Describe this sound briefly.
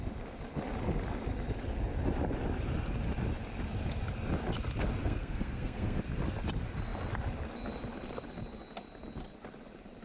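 Wind buffeting a chest-mounted GoPro's microphone during a mountain bike ride, mixed with rumble from the bike on the trail and scattered clicks and rattles.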